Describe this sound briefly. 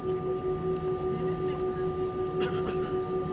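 Airbus A320's jet engines heard from inside the cabin while the plane taxis: a steady hum with one strong held tone and fainter tones above it.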